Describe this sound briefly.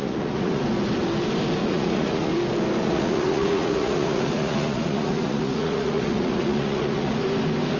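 A field of sprintcar engines rumbles at low, uneven revs while the cars circle under caution.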